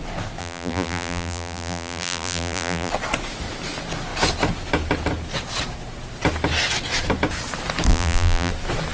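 Small-room ambience: scattered light taps and rustles over a steady low hum, with a low thump and a few knocks near the end.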